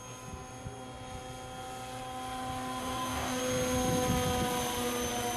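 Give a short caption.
600-size electric RC helicopter with an Agusta A109 scale body flying overhead: a steady whine of electric motor and rotor blades.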